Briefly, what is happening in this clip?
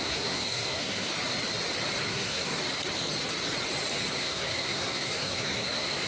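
Steady insect chorus of the forest, an even high buzz that holds throughout.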